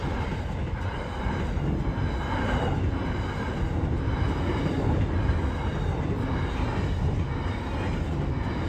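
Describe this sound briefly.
Freight train wagons rolling steadily past, their wheels clicking rhythmically over the rail joints.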